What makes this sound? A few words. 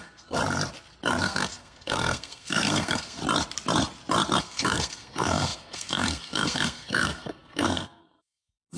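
wild boar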